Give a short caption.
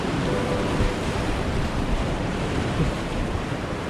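Whitewater rapids rushing, a loud, steady wash of water noise.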